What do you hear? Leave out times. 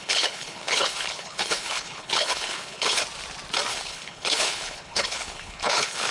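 Hoe scraping and chopping at dry dirt ground and dead leaves, stroke after stroke with a crunching rasp.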